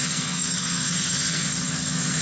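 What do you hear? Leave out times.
Marine One, a Sikorsky VH-3D Sea King helicopter, running its turbine engines.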